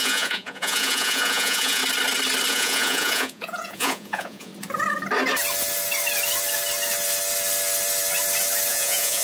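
A handheld power tool works the edge of a wooden slab, running loudly with a couple of brief stops. Then a handheld power sander runs steadily over the slab's surface with a faint, even hum.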